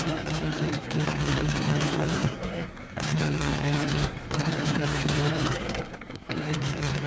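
Radio-controlled speed boat's engine running hard, a steady buzzing note with a loud hiss over it. The note drops out briefly about three times as the throttle is eased and opened again.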